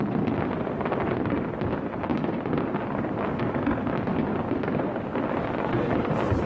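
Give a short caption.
Fireworks display going off continuously: a dense, rapid run of crackling pops and bangs with no pause.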